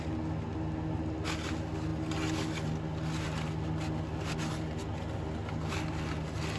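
Crumpled paper towel rustling and rubbing in repeated short strokes as it wipes spilled fluid from around a garden tractor's transaxle fill hole, over a steady low hum.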